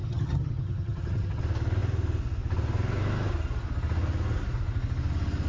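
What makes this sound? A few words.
truck engine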